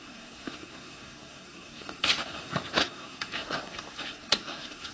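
A cat rolling on a rug, its claws and paws scratching and tapping against a cardboard box. It comes as a run of short, sharp scratches starting about two seconds in, after a faint quiet start.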